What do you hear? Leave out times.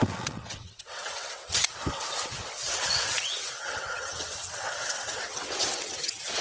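Leafy undergrowth rustling and crackling as it is pushed aside by hand to reach a hooked fish.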